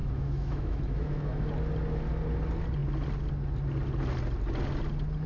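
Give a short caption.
VAZ 2105 (Lada) rally car's engine heard onboard at speed on gravel, over continuous tyre and gravel noise.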